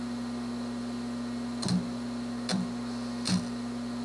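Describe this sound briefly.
Short crackling bursts of a small flux-core MIG welder's arc striking on a galvanized steel tube.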